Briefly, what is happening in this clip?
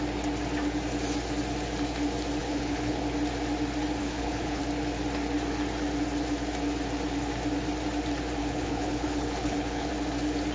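Breaded chicken pieces deep-frying in hot oil in a stainless steel pot, the oil bubbling and sizzling steadily with a few faint pops, over a steady low hum.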